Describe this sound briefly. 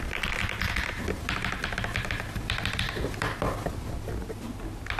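Typing on a Keychron V1 mechanical keyboard with hand-lubed KTT Kang White V3 linear switches, a polycarbonate plate, and foam and tape mods. A dense run of keystrokes is broken by a few short pauses.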